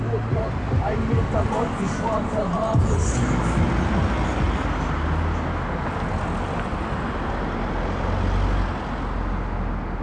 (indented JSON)
{
  "title": "Berlin: Vermessungspunkt Maybachufer / Bürknerstraße - Klangvermessung Kreuzkölln ::: 03.06.2011 ::: 01:57",
  "date": "2011-06-03 01:57:00",
  "latitude": "52.49",
  "longitude": "13.43",
  "altitude": "39",
  "timezone": "Europe/Berlin"
}